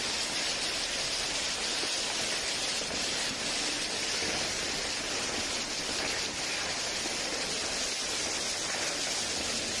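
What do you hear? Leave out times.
Hail pelting down hard and steadily, a dense unbroken hiss of stones striking the ground and building.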